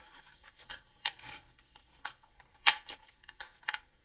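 Small clicks and taps of needle-nose pliers and fingers working a wire strap off the terminal of a fence charger's cylindrical capacitor, with the sharpest click about three seconds in.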